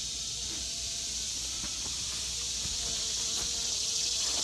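Steady, high-pitched drone of insects.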